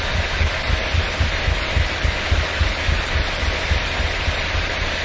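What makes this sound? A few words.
finger tapping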